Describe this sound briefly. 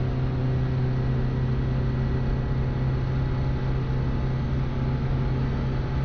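Reliant Regal three-wheeler's four-cylinder engine running steadily at cruising speed in top gear, just under 4,000 rpm at about 50 mph, heard from inside the cabin over road noise. The pitch holds steady throughout.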